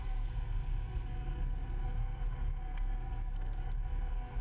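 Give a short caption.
Honda Pioneer 700-4 side-by-side's single-cylinder engine running steadily under way, its pitch drifting gently up and down, over a strong low rumble.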